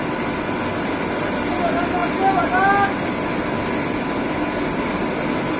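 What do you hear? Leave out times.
Gantry crane running steadily as it hoists a stack of concrete railway sleepers, with a constant high whine.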